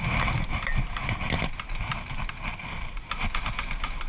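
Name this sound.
lathe handwheel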